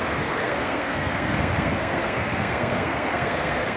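Swift river water rushing steadily past a stony bank, with wind buffeting the microphone in low rumbles.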